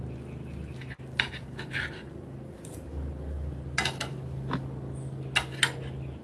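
Knife and fork clinking and scraping against a plate as a rotisserie chicken is cut up, with a handful of sharp, irregular clinks. Underneath runs a steady low motor hum that stops near the end.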